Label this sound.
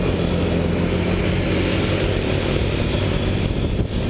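motorcycle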